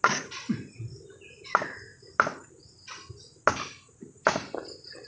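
Six sharp chopping strikes, about one a second, of a bolo (machete) cutting into a young jackfruit held on a wooden log.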